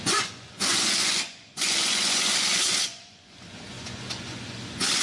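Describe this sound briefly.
Impact wrench running on the front hub bearing's mounting bolts behind the steering knuckle.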